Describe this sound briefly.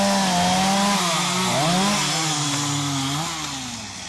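Two two-stroke chainsaws running at the same time and cutting through felled tree trunks. Their engine notes repeatedly rise to full revs and sag as the chains bite into the wood, overlapping throughout.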